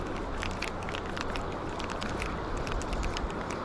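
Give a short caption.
River water rushing steadily, with many scattered light clicks and ticks throughout.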